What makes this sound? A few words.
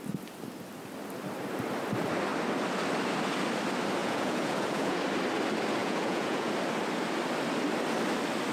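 ocean waves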